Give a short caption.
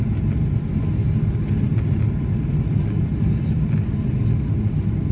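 Steady low rumble of a Boeing 777's engines and rushing airflow, heard inside the passenger cabin during descent on approach.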